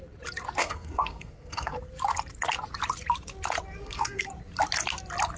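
A hand scrubbing a toy in a bucket of muddy water: irregular splashing and dripping as the water is churned.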